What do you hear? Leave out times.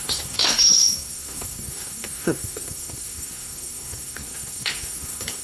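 Steady tape hiss under scattered clicks, knocks and crunches of footsteps and handling on debris.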